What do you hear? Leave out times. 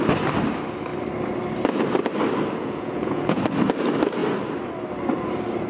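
Fireworks display: rapid bangs of aerial shells over dense crackling stars and fountains.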